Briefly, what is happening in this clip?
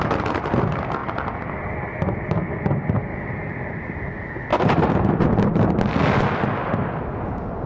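Fireworks display: rapid bangs and crackling from many shells at once.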